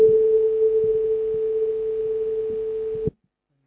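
Tuning fork flicked with a finger, ringing with a single clear, pure tone held steady and picked up through a handheld microphone. The tone cuts off suddenly a little over three seconds in.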